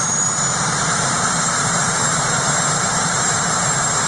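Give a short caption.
Sikorsky S-61N helicopter starting up on the ground.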